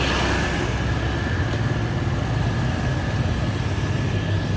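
Street traffic: motor scooters and cars on the road, a steady engine hum under road noise.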